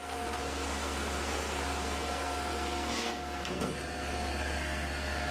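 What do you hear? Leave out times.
Tormach PCNC 1100 CNC mill cutting a metal part with a long end mill on a cleanup pass: a steady machining whine over a low spindle hum, with a slight chatter from the overlong end mill.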